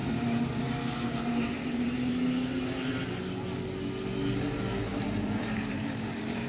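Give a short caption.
Several short-track race cars' engines running hard around the oval together, their pitches rising and falling as they accelerate and pass by.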